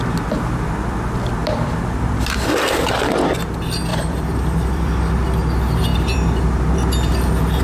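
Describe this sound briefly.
Paper and cardboard packaging being handled.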